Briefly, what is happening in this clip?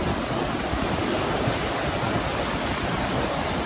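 Heavy storm surf: rows of waves breaking and foam washing in, a continuous rushing noise.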